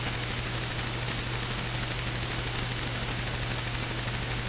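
Steady hiss with a low, steady hum underneath, starting to fade near the end.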